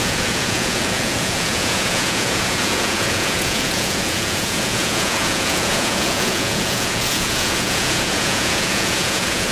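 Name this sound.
hurricane wind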